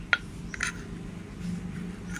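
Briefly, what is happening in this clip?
Light metallic clinks and scrapes of a thin sheet-metal impeller disc being handled, set against a rod and pliers.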